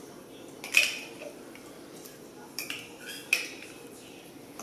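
A metal utensil scraping apricot preserves out of a glass jar into a stainless steel mixing bowl, with sharp light clinks against the jar and the bowl: one about a second in and a few smaller ones around three seconds in.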